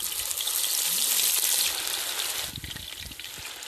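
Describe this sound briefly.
Marinated chicken pieces being dropped by hand into hot oil in an aluminium pot, the oil sizzling and bubbling hard.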